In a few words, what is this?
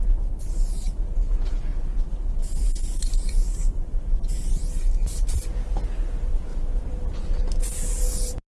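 spray paint can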